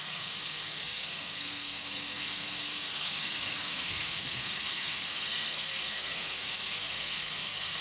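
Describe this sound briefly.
Sawmill machinery running steadily.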